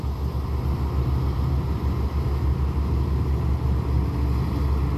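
Tracked rice combine harvesters' engines running steadily with a low, even rumble.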